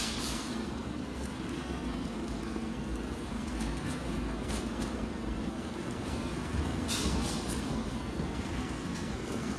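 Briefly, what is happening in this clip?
Steady low hum and rumble of an arcade game room.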